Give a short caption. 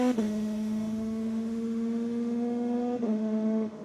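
Hillclimb race car engines revving hard as the cars come up the course one after another, the pitch climbing and dropping back at each gear change and easing off for bends.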